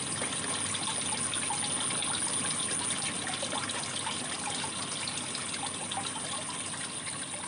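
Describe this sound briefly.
Aquarium water trickling steadily.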